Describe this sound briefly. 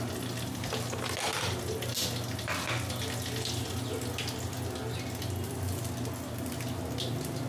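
Mustard seeds, dried red chillies and urad and chana dal frying in hot oil in a kadhai: a sizzle full of crackles and pops.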